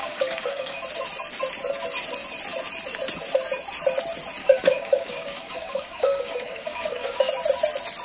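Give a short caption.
A flock of sheep on the move, with many sheep bells clanking steadily.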